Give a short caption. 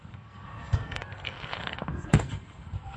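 Aerial fireworks shells bursting overhead: about ten sharp booms at uneven intervals, with stretches of crackling and hissing between them.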